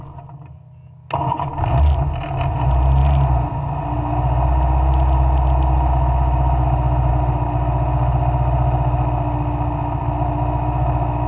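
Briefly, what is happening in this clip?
Mallock Mk8B racing car's engine running. It cuts in suddenly, dips for a moment.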